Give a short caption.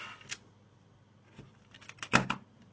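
Plastic CD jewel case handled and opened by hand.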